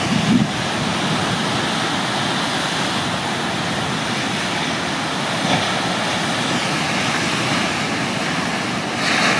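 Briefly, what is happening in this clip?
Ocean surf breaking on a rocky shore: a steady rush of noise that swells louder several times as waves break.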